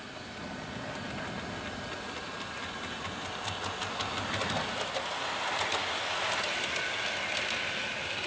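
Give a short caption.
Bachmann model Windhoff MPV running along the layout track, its motor, which drives one bogie, whirring and its wheels rolling on the rails.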